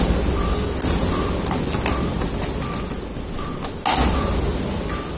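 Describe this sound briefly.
Computer keyboard being typed on: scattered key clicks.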